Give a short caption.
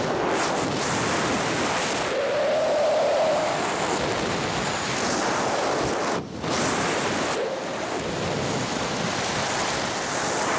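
Wind rushing over the microphone during a parachute descent.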